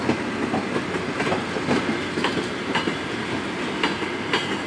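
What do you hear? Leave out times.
Passenger train behind a ChS4 electric locomotive departing and rolling past.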